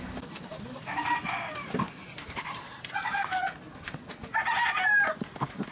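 Chickens calling: three short calls of under a second each, about one, three and four seconds in. Faint knocks of a knife cutting through a raw tuna loin onto a wooden cutting board run between them.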